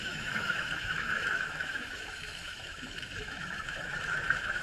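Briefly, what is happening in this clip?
Underwater ambient noise picked up by a diving camera.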